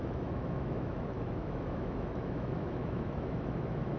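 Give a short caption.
Steady rushing city ambience with no clear single source.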